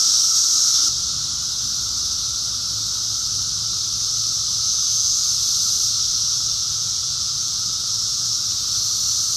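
Steady chorus of periodical cicadas, a continuous high-pitched hiss; a lower-pitched part of the drone drops out about half a second in.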